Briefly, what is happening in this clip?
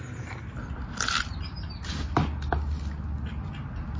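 Gritty potting mix being added into a small plastic pot: soft rustling and scraping.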